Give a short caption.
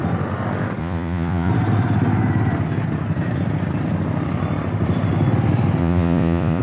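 Motorcycle engine running as it rides slowly through dense traffic, with the engines and street noise of tricycles close around; a steady low rumble.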